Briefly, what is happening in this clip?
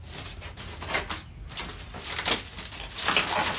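Packaging being handled.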